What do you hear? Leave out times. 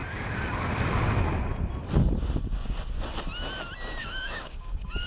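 Wind rushing over the microphone in flight, with high thin whistling calls.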